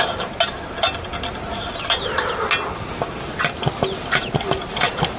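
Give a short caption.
Metal camping pots and a small gas canister stove being handled.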